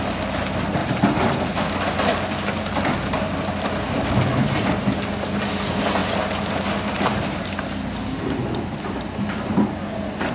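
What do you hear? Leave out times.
Hitachi hydraulic excavator's diesel engine running steadily under load as it digs and swings. Irregular clatter and knocks of rock and sand run through it as the bucket scrapes the pit floor and dumps into a dump truck bed.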